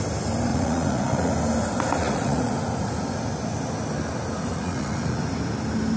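Steady mechanical rush and low hum of rooftop air-conditioning equipment running, with two faint clicks a little under two seconds in.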